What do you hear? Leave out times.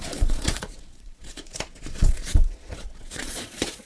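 Clear plastic shrink wrap being torn and pulled off a trading card box, crinkling and crackling.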